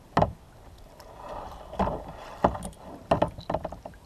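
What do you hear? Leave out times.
Handling knocks and clatter on a kayak.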